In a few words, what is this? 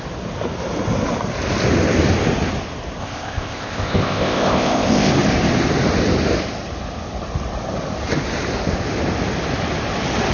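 ocean waves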